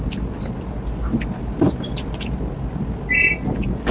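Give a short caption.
Close-up eating sounds: a person chewing by hand-fed bites, with mouth clicks and lip smacks.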